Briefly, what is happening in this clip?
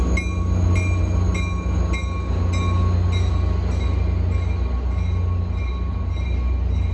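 Caltrain F40PH diesel-electric locomotive running as it hauls a train of bilevel passenger cars past.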